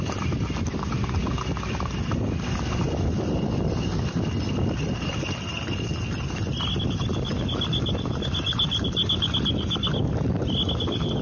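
Hooves of several horses clip-clopping on a tarred road as riders pass at a trot. A high, rapidly pulsing trill comes in about six seconds in and breaks off twice near the end.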